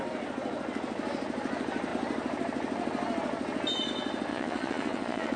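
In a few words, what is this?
motor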